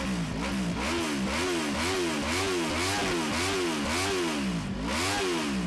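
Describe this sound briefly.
Honda VFR800F's V4 engine running through a GPR aftermarket silencer, revved over and over in quick throttle blips, the pitch rising and falling with each one.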